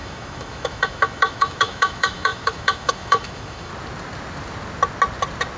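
Small axe striking a split log in quick, light, evenly spaced chops, hewing its face flat for a floor: a run of about a dozen sharp hits at roughly five a second, a pause, then a shorter run of about six near the end.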